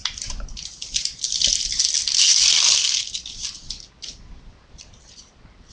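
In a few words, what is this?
card pack wrapper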